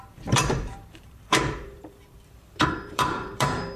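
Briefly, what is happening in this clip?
Metal hand tools worked on a car's front steering during an inner tie rod replacement: a string of sharp, irregular clanks and knocks, some ringing briefly.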